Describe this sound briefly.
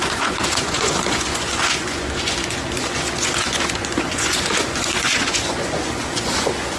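Thin Bible pages being turned and rustled by hand: a scatter of faint, irregular crinkles and flicks.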